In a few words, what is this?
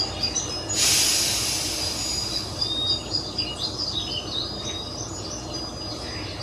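breathing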